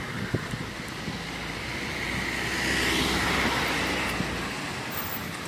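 A car passing by on the street: engine hum and tyre noise swell, loudest about halfway through, then fade away.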